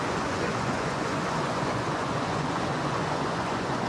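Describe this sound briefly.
Small mountain creek rushing steadily over rocks through a shallow riffle.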